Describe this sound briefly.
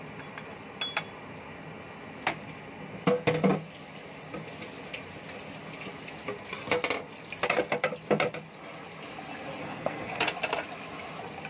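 Kitchen clatter: scattered sharp clinks and knocks of dishes and utensils against the counter and bowls, with water running at the sink.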